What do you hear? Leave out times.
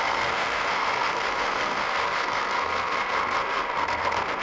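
Align T-Rex 500 ESP electric RC helicopter's motor and rotor running while it sits on the ground, heard loud through its onboard camera's microphone: a steady whine over rushing noise.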